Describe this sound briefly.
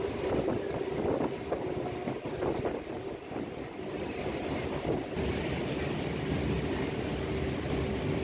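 Old Toshiba-built Cairo Metro Line 1 train car running along the track, heard from inside the car.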